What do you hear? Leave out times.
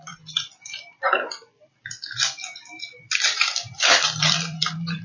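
A box of NBA trading cards being opened by hand.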